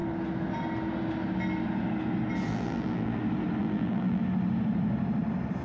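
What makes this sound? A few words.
locomotive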